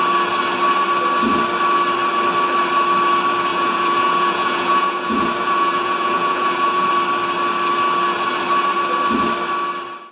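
Steady indoor background noise: a constant hiss with a steady high hum, and a few faint soft knocks about four seconds apart.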